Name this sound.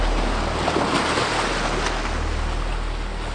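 ocean waves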